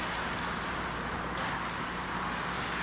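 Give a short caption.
Ice hockey rink game sounds: a steady hiss of skates on the ice over the rink's constant machinery hum, with three sharp knocks spread through.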